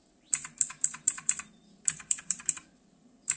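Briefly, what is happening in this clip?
T-Dagger Naxos T-TGK310 mechanical keyboard with Outemu Blue switches: sharp key clicks in quick runs of three to five presses.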